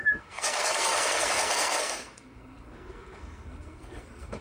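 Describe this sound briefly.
A person whistles a quick run of about six short, even notes to call racing pigeons in.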